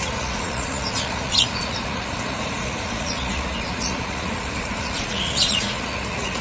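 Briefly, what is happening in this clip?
GE U10B diesel locomotive hauling a passenger train away into the distance, a faint, steady low rumble, with birds chirping now and then.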